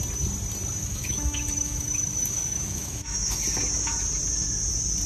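Insects, crickets, trilling in one continuous high steady tone that grows louder about two and a half seconds in. A low rumble and a few light clicks sit underneath.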